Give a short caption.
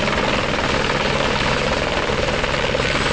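Airbus AS350-type single-engine helicopter running on the ground with its main rotor turning: a loud, steady engine and rotor noise.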